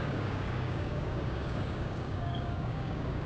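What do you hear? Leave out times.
A motor scooter riding through city traffic: its engine and road noise make a steady low rumble, mixed with the surrounding traffic, with no sudden events.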